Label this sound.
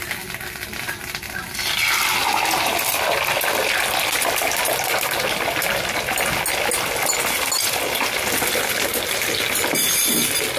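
frying egg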